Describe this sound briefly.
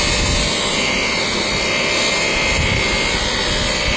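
Corded handheld electric massager running steadily with a constant motor noise while pressed against a person's back, with uneven low thuds as it moves.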